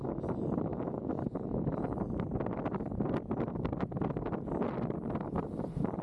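Wind buffeting the microphone over the steady rumble of a kite buggy's wheels rolling on hard-packed sand, with frequent short knocks and rattles from the frame as it jolts along.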